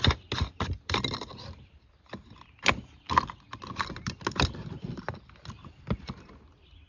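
Irregular plastic clicks and knocks as an old 30 amp RV inlet plug and its collar are handled and drawn out of the camper wall on their Romex cable, thinning out near the end.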